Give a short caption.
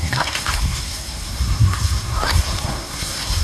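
Hands sloshing and splashing in shallow muddy paddy water while groping for fish by hand, with scattered small splashes and an uneven low rumble.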